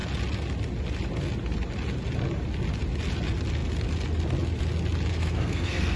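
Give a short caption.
Heavy rain on a moving car, heard from inside the cabin: a loud, steady rumble of rain on the roof and windshield, mixed with tyre and road noise on the flooded street.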